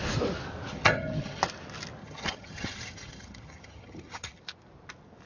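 Scattered small clicks and knocks of hands and tools working under a car, the loudest about half a second in, growing fainter until they fade out.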